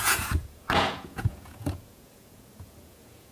chalk on wooden slate
Gestures on a small blackboard with chalk. No full words, actually numbers from one to five and then some interrogation marks.
Recorded on a MixPre6 with a Samson C01.
blackboard, board, chalk, slate, wooden, writing